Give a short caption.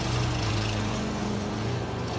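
Walk-behind gas lawn mower running steadily, growing louder as it is pushed up close and past.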